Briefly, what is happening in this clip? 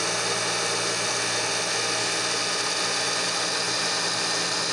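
Manual milling machine rough-milling aluminium with a 10 mm three-flute carbide end mill at about 3000 rpm: a loud, steady cutting whine with many tones.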